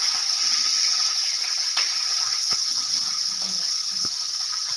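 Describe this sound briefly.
Small puti fish (pool barb), rubbed with turmeric and salt, sizzling as they deep-fry in hot oil in a steel wok.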